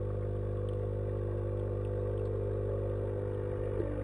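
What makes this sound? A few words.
mechanical hum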